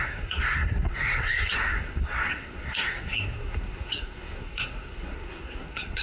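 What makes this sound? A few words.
bird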